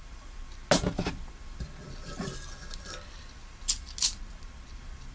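Hard objects being handled on a table: a sharp knock with a short ring about half a second in, a few softer knocks, then two quick sharp clicks about three and a half seconds in.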